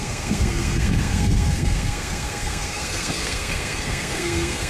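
Steam train running on the line: a steady low rumble that eases a little partway through.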